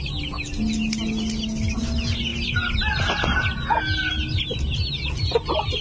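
A flock of native chickens: many chicks peeping continuously in high, short calls, with a louder lower call about three seconds in and short clucks from the hens near the end.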